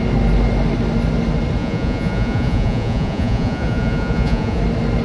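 Steady drone of a fire appliance's engine and pump running, with faint steady whining tones over the rumble.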